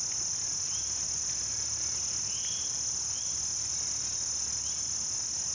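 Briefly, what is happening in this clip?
Steady, high-pitched chorus of meadow insects, with short chirps scattered through it.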